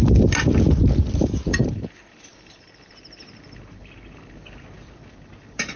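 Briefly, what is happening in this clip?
A ladle serving thick pinto bean stew from a pot onto a ceramic plate.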